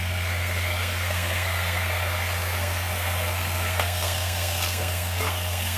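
Soaked chana dal sizzling as it fries in hot oil in a small pressure cooker, a metal spatula scraping and tapping against the pot now and then as it is stirred. A steady low hum runs underneath.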